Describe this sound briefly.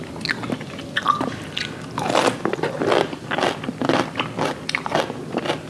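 Close-miked crunching as a crisp cucumber spear is bitten and chewed.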